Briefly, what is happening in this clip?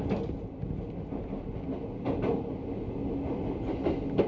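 Running noise inside an E217 series electric train: a steady rumble of wheels on rail with scattered rail-joint clicks.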